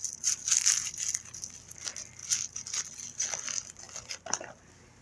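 Toy packaging being torn open and crinkled by hand: a quick run of short rustles and crackles that stops about four and a half seconds in.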